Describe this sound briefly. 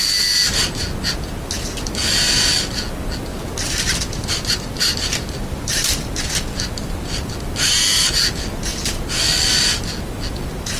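LEGO Mindstorms NXT cube-solving robot at work.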